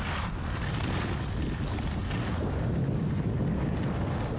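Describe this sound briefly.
Wind rushing over the camera microphone as the skier goes downhill, mixed with skis scraping and hissing on packed, groomed snow.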